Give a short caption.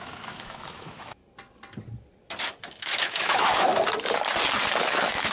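A car tyre rolling over and crushing small objects one after another. There are about half a dozen separate bursts of crunching and crackling, including a plastic-wrapped packet of baked snacks being flattened, with short quiet gaps between them.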